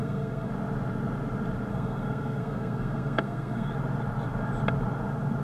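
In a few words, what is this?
car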